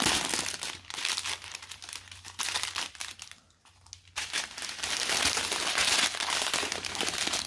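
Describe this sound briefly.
Clear plastic packets of diamond painting rhinestones crinkling as they are unpacked and handled.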